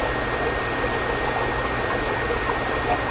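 Steady trickling and splashing of aquarium water from the fish room's filters and overflowing tanks, over a constant low pump hum.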